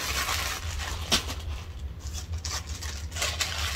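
Clear plastic bag crinkling as it is crumpled up in the hands, dense at first, then thinning to scattered crackles and clicks.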